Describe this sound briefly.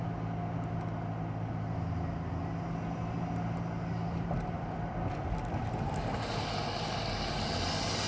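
Steady road noise inside a moving car at about 34 mph: a low engine and drivetrain hum under tyre rumble.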